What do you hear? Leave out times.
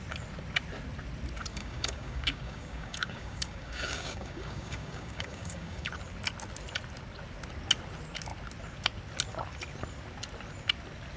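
Close-up eating sounds from a person peeling and eating cooked shrimp by hand: irregular crackles of shell being broken and picked apart, with chewing and mouth noises, many short clicks, some louder than others.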